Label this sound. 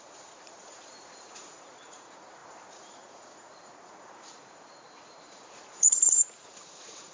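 dog whistle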